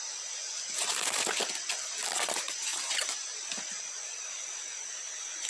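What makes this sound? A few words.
handling noise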